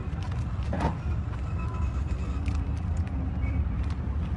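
Steady low rumble of street traffic, with scattered sharp clicks and crinkles of aluminium foil takeaway trays being lidded by hand, and one louder knock about a second in.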